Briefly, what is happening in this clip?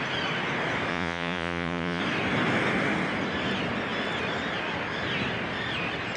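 Surf washing over rocks.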